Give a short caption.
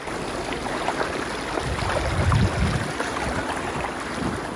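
Mountain stream flowing: a steady rush of running water.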